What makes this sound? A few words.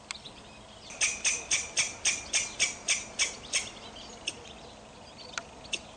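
squirrel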